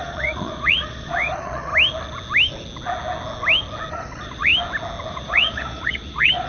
Bindastraat, Paramaribo, Suriname - dogs and frogs
dogs and frog in Paramaribo